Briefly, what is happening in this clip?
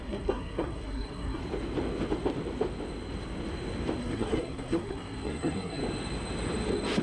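Long electric passenger multiple-unit train rolling slowly into a station platform. Its wheels rumble and click irregularly over the rail joints.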